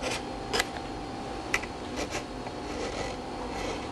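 A knife scraping and paring partly set plaster on a pot's rim: faint, short scrapes at irregular intervals, one every half second or so.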